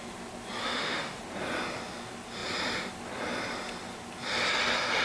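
Soft breathing: five noisy breaths about a second apart, the last one longer.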